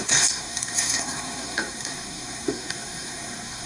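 A few small clicks and crackles of heavy cardstock being folded and pressed along its crease lines with a metal tool: one sharp click about a quarter second in, then fainter ones near two seconds and near three seconds.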